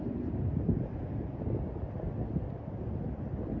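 Wind buffeting a handheld camera's microphone outdoors: a steady, uneven low rumble.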